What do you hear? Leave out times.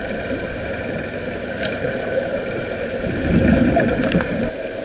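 Scuba diver breathing through a regulator underwater: a steady hum with a few rushes of exhaled bubbles.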